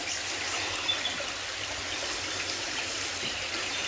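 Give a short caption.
River water running steadily, a continuous rushing flow.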